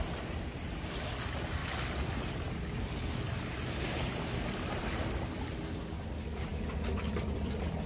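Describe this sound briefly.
Seaside ambience: wind on the microphone and sea water lapping against the breakwater rocks, over a low steady rumble.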